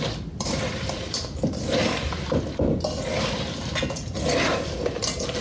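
A spoon stirs peanut-butter-and-white-chocolate-coated corn Chex cereal in a stainless steel mixing bowl. The cereal makes a run of soft swishes, with a few sharp clinks of the spoon against the bowl.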